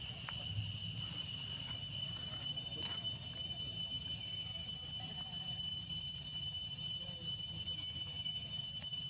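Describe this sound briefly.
Steady, high-pitched insect chorus, a continuous ringing drone at an even level.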